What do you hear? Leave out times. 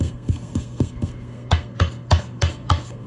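Foam-padded ink blending tool dabbed repeatedly on a plastic stencil over paper, working ink through it.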